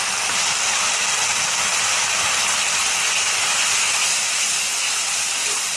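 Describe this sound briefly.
Water-thinned spice paste sizzling loudly in hot mustard oil with fried onions as it is stirred in a kadai. The paste is garlic-ginger paste, Kashmiri red chilli and ground spices.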